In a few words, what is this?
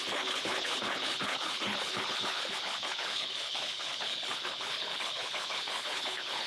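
scrubbing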